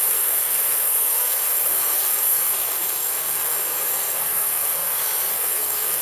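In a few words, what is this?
insects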